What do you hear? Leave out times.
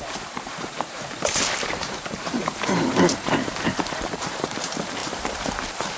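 Several horses' hooves clopping along a grassy dirt trail.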